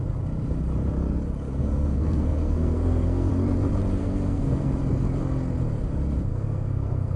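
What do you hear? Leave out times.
Motorcycle engine running at changing revs while the bike is ridden along a rough off-road trail.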